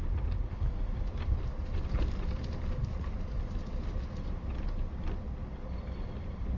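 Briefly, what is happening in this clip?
Steady low rumble of wind and road noise on a moving GoPro's microphone, broken by a few sharp knocks.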